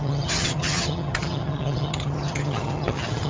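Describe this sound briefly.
Aerosol spray paint can sprayed in short bursts, about ten quick hisses in groups of two or three, over a low steady hum.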